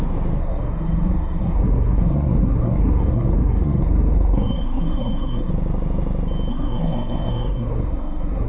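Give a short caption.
Exhaust of a 2013 BMW F30 328i, a turbocharged 2.0-litre four-cylinder, through an M Performance exhaust, heard right at the tailpipes.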